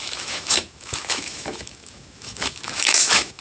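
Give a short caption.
Slime being squished, stretched and pressed by hands: close, sticky clicks, crackles and sharp pops as air pockets burst.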